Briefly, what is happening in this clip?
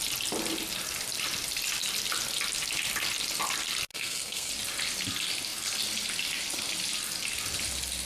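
Egg-coated fish cutlets deep-frying in hot oil in a metal kadai, a steady sizzle. A few clinks of a metal slotted spoon against the pan cut through it as the cutlets are turned.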